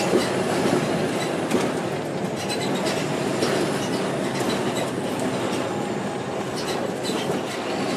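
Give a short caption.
Ride noise aboard a NABI 416.15 transit bus with a Caterpillar C13 diesel and ZF six-speed automatic.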